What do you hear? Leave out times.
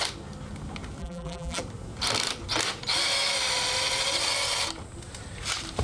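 Cordless drill-driver with a T30 Torx bit backing out the fork guard bolts on a motorcycle's front fork.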